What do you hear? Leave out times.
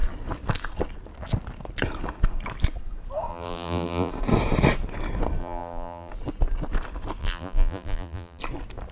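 Close-up eating sounds: biting into and chewing a piece of cooked meat, with many wet mouth clicks and small crunches.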